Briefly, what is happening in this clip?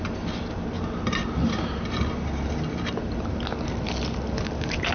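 A person biting into and chewing a soft corn-tortilla taco topped with salsa verde.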